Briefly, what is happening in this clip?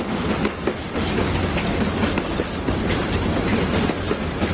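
Freight wagons of a long intermodal train rolling past close by, their wheels clacking over the rail joints in a steady stream.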